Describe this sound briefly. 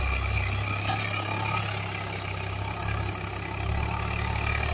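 Swaraj 744 FE tractor's three-cylinder diesel engine running steadily under load as it works a rotary tiller through dry soil, its loudness easing briefly a few times.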